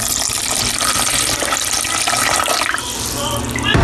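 Water poured in a steady stream into an aluminium pressure cooker, splashing onto the contents, stopping about two and a half seconds in.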